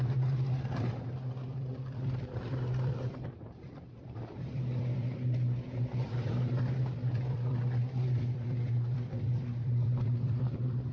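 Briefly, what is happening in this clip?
Loud, steady electrical buzz of power lines and a transformer arcing and shorting out.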